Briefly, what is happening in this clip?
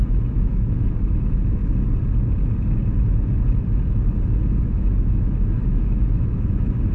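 Steady road and engine noise of a car cruising at an even speed, a constant low rumble with no gear changes or revving.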